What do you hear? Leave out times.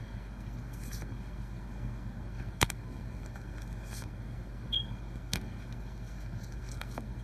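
Trading cards handled and flipped through by hand.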